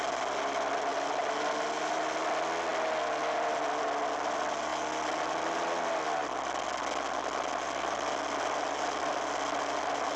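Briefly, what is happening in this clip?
Suzuki RMX250S single-cylinder two-stroke dirt bike engine running under way, heard from a handlebar-mounted camera with a steady rush of wind noise.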